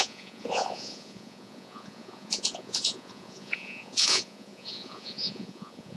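Computer keyboard keystrokes and mouse clicks: a few separate sharp clicks, with a louder keystroke about four seconds in, the Enter that runs the wget download command.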